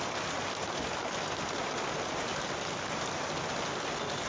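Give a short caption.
Steady, even hiss of background noise with faint scattered ticks and no distinct click or knock.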